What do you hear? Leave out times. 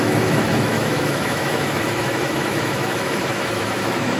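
A workshop machine running steadily with a constant whine.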